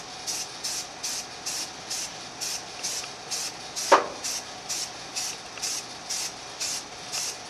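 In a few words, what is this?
spray paint can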